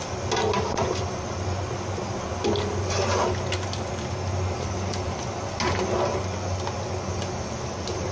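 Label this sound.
ladle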